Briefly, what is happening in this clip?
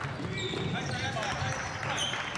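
Basketball game on a hardwood gym floor: the ball bouncing, short high squeaks of sneakers, and players' voices calling out, echoing in the hall.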